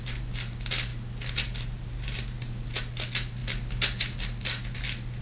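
A 4x4 speedcube being turned quickly by hand: rapid, irregular plastic clicks and clacks of the layers turning, several a second.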